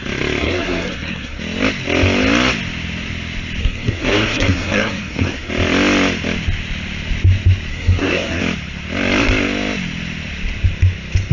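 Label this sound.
dirt bike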